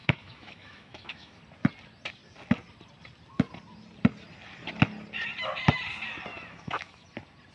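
A basketball being dribbled on a concrete road: a steady run of sharp bounces, about one every second. A rooster crows once in the background about five and a half seconds in.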